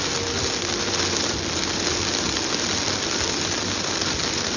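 Steady hiss of heavy rain over a constant low rumble of a vehicle running on the road.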